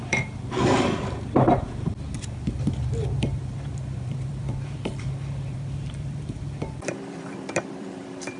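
Wooden spoon stirring thick cupcake batter in a glass bowl, with wet scraping and small knocks of the spoon against the glass. There is one loud knock just under one and a half seconds in.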